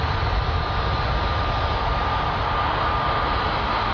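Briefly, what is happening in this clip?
Twin jet engines of an airliner spooling up for the take-off roll.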